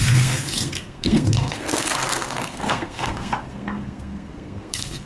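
Protective film on a diamond-painting canvas rustling and crinkling as hands lift, press and slide over it to smooth it flat, in several short bursts.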